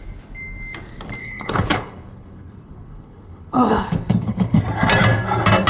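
Gorenje microwave oven beeping three times in a short high tone, with clicks as it is handled. From about three and a half seconds in, a ceramic plate clatters and scrapes on the glass turntable as it is set in and lifted out.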